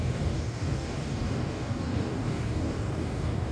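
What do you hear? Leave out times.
Shinkansen bullet train running past the platform: a steady low rumble from its wheels and running gear with a rush of air noise over it.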